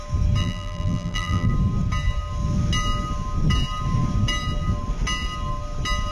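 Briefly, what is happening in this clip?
Steam locomotives working close by.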